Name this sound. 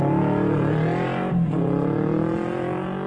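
motorcycle exhaust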